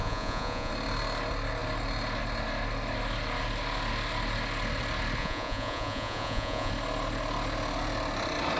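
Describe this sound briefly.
Kubota KX080 excavator's diesel engine running.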